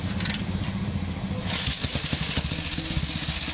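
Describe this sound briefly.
Vintage motorcycle engine running, with a rapid, even train of firing beats.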